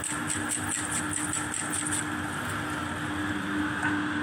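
Black pepper shaken from its container over a frying pan: a quick run of about a dozen crisp ticks, some five a second, lasting about two seconds, over a steady low hum.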